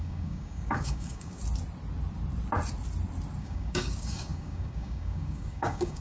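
Chef's knife cutting through a block of firm tofu and knocking on a wooden cutting board: four sharp knocks, one to two seconds apart.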